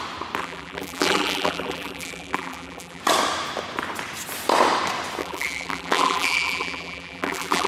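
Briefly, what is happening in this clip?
Tennis rally: a ball is struck by rackets and bounces.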